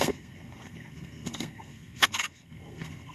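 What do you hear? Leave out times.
Makeup items being handled.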